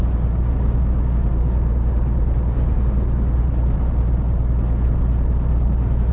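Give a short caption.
Scania R450 truck's inline-six diesel engine running steadily at motorway cruising speed, a constant low drone heard inside the cab along with tyre and road noise.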